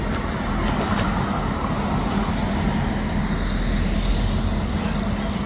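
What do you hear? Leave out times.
Road traffic going by, with a steady low rumble.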